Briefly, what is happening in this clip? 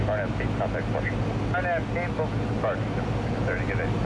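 Steady low drone of aircraft at an airport apron.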